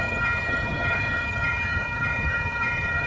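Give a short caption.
Grade-crossing warning bell ringing in a steady rapid repetition while a diesel locomotive pulling a flatcar rumbles slowly past.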